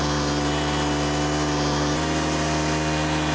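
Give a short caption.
Honda GX35 four-stroke engine on a lawn edger running steadily at high revs.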